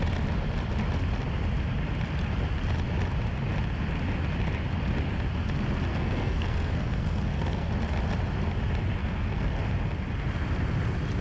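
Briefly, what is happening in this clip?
Steady wind noise on the microphone of a bike-mounted camera on a road bike racing at about 30 mph.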